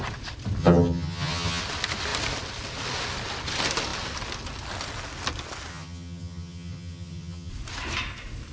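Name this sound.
fire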